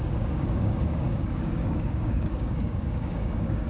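Steady low rumble of a Toyota car driving on a paved road, heard from inside the cabin: engine and tyre noise.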